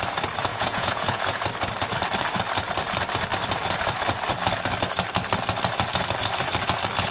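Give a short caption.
Fast, continuous clatter of a plastic frog-feeding board game: levers pressed over and over make the frogs' jaws snap and rattle through gel beads in the plastic tray.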